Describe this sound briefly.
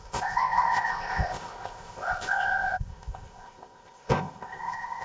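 Roosters crowing, four held crows one after another, with a few sharp knocks in between.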